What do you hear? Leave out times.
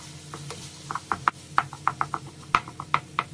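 Wooden spatula tapping and scraping against a nonstick frying pan, chopping up ground beef as it browns, over a light sizzle.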